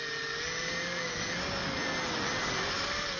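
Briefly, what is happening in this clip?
3D-printed quadcopter's electric motors and propellers whining in flight, the pitch rising and falling as the throttle changes, with wind buffeting the microphone.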